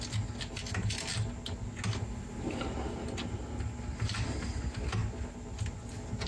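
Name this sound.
tool handling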